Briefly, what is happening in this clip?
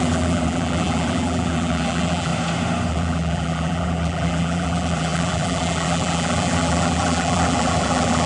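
Yanmar AG600A rice combine harvester's diesel engine running steadily while it cuts and threshes the crop, growing gradually louder as the machine approaches.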